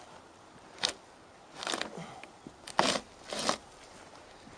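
Bark being peeled off a log with a long-handled flat blade: four short scraping strokes, the blade shearing bark from the wood.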